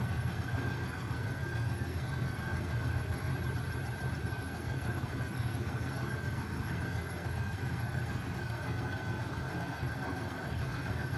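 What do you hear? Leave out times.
Homemade magnet-crankshaft machine with a heavy flywheel running steadily, driven by a small 12 V electric motor: a continuous low mechanical hum and rattle with a steady high-pitched tone over it.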